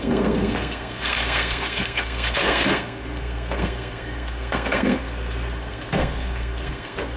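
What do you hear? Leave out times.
Bottles, jars and plastic containers being taken out of and moved around a refrigerator's door shelves and bins.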